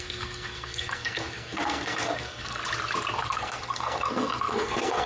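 Tabletop cascade fountain with its pump just switched on: water starts trickling and splashing from the spouts into the basins about one and a half seconds in, growing busier toward the end.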